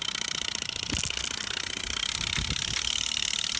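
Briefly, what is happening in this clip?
Wind and handling rumble on a phone's microphone while moving along a paved path, over a steady high hiss.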